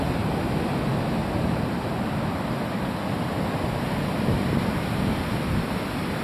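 Ocean surf breaking on a sandy beach: a steady rush of noise with no break in it.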